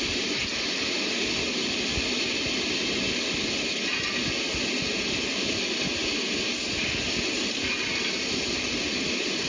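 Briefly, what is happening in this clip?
Mini hydraulic alligator shear's electric motor and hydraulic pump running steadily, giving a loud, even noise that holds without a break.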